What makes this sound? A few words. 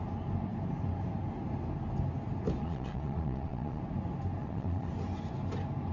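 water tap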